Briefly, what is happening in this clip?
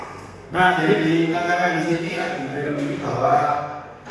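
A narrator's voice from an instructional video played on the classroom projector's speakers.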